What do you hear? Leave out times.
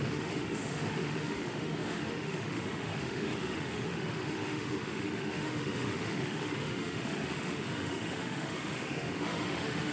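Freight train of open-top wagons rolling steadily past: a continuous rumble of steel wheels on rail.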